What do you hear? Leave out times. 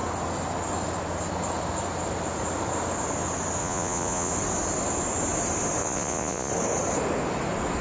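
A steady, high-pitched drone of insects singing, over a low, even background rumble.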